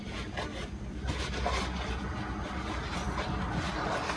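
A thin plastic bag rustling and crinkling as it is handled, with faint scrapes.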